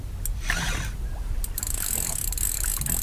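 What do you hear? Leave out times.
Small boat under way: the engine runs with a steady low rumble and wind buffets the microphone, while about four rushes of water spray off the hull.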